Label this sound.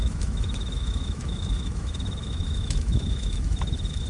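cricket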